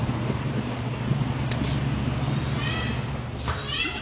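Steady low hum of a big store's refrigeration and ventilation, with a short high-pitched squeal about three seconds in and another brief one near the end.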